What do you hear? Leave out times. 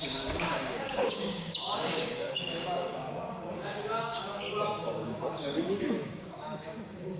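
A badminton doubles rally: irregular sharp smacks of rackets hitting the shuttlecock and short high squeaks of shoes on the court floor, echoing in a large hall, with people's voices underneath.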